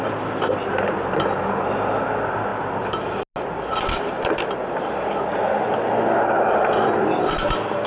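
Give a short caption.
A sewer inspection camera's push cable being pulled back out of the line by hand, with scattered clicks and scrapes.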